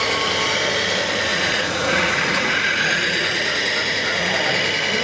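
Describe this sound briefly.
Electric drive motor and gearbox of a radio-controlled MAN 6x6 tipper truck whining steadily as it drives.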